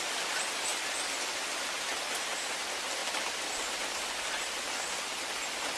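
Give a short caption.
Steady rain: an even hiss of many falling drops.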